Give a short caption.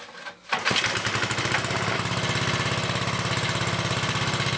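Single-cylinder 5 hp Briggs & Stratton generator engine on its first start after a carburetor rebuild.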